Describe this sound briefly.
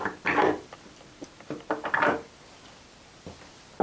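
Brass hex-topped pegs being set down and pushed into holes in a hardwood workbench top, heard as three short bursts of knocks and clatter.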